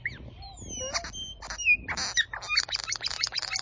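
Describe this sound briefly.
Male Australasian figbird calling very loud at close range: a quick jumble of harsh, wheezy squawks, short swooping whistles and clicks, one after another.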